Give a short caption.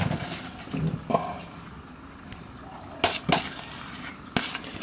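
A kitchen utensil knocking and scraping against a bowl as thick ice cream mixture is scooped and tapped off into a tub. Scattered knocks.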